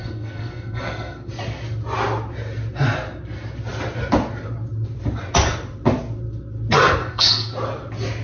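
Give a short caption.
A man breathing hard.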